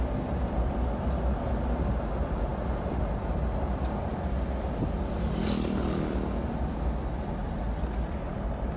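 Car driving along a road: steady low engine and road rumble with tyre noise, and a brief louder burst of noise about six seconds in.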